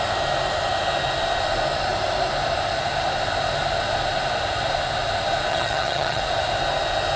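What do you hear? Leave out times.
Handheld electric heat gun blowing steadily with a whine, shrinking adhesive-lined heat-shrink tubing over soldered wires.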